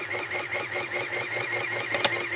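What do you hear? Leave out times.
LEGO pneumatic engine running fast and unloaded with its drive in neutral: a rapid, even clatter of the cylinders and valves with a hiss of air.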